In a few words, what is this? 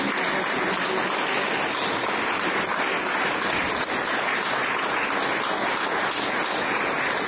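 applause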